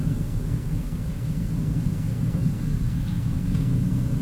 aubignan, grape plantage
In the early morning time. The silent, hightone atmosphere of the fields filled with insects and birds. A plane passing by in the far distance and the sound of the cutting of grape vines with a scissor.
international sonic ambiences and scapes